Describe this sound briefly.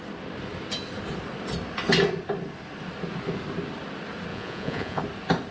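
Steel coil spring of a Jeep Cherokee XJ front suspension knocking and clanking against the axle's spring seat as it is worked into place by hand: a handful of sharp knocks.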